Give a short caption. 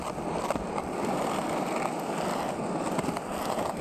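Plastic penny board's small urethane wheels rolling steadily over rough asphalt, a continuous rumble.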